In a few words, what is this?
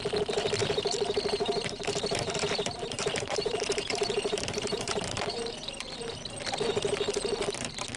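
wrench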